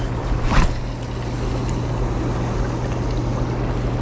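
Steady rushing of river water through a rapid, with a low rumble that may be partly wind on the microphone. A short sharp noise stands out a little under a second in.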